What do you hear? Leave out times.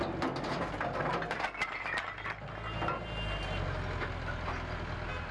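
Demolition clatter.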